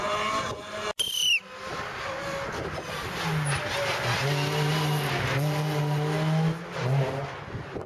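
Rally car engines at full throttle, the revs rising, then an abrupt cut about a second in followed by a brief high tyre squeal. A Ford Fiesta rally car's engine then pulls hard past, its pitch dipping and rising a couple of times before dying away near the end.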